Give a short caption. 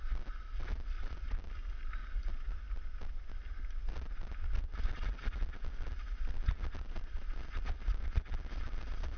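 Wind buffeting a GoPro's microphone with a deep, steady rumble as a mountain bike rides fast down a rough, overgrown trail. A constant run of small knocks and rattles comes from the bike going over the bumpy ground.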